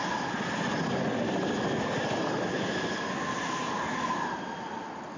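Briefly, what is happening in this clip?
A Z 20500 double-deck electric multiple unit approaching and passing, its wheels rumbling on the rails and growing steadily louder. A few high whining tones wander over the rumble.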